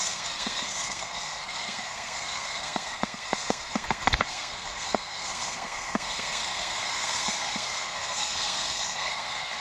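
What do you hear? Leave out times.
Steady rolling noise of a bicycle being ridden.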